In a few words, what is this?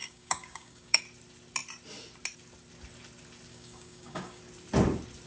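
fork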